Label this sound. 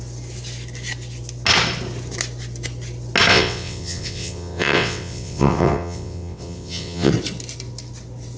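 wood knocks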